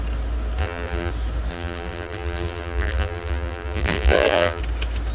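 Hands handling a laminated card and a clear plastic cash box on a table: a short clatter of plastic clicks and rustling about four seconds in, over a faint low hum.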